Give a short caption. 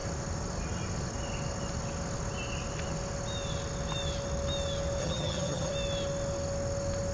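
A distant Whelen outdoor warning siren holding one steady tone, faint and gently swelling and fading, over a steady chorus of crickets and insects. Groups of short falling chirps come and go throughout.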